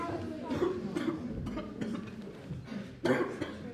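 A person coughing, with indistinct speech in the first second or so.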